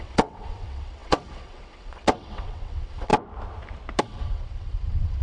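Six sharp blows of a blue-handled hand tool into a pine half-round log, about one a second, each with a short ringing note.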